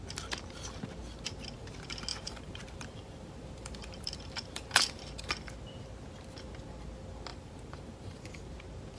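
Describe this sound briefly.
Plastic joints and parts of a Transformers Studio Series Voyager Class Megatron action figure clicking and creaking as it is handled and transformed: faint scattered clicks.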